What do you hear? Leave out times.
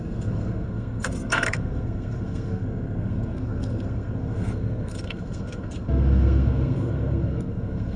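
Steady low hum of a car's engine idling, heard inside the cabin.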